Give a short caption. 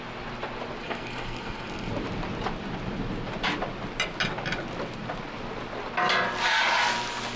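Steady rain falling.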